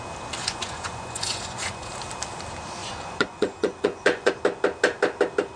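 Quick, even run of light taps, about six a second, starting about halfway through: a mallet tapping the new flywheel key down into the keyway of a Briggs & Stratton mower engine's crankshaft.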